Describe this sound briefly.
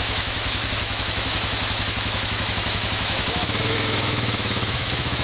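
Honda XR600's single-cylinder four-stroke engine running steadily.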